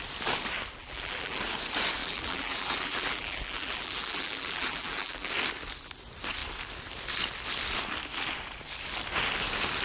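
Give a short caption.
Quechua Quick Hiker Ultralight 2 tent's polyester flysheet rustling and crinkling as it is pulled out of its bag and spread on the ground.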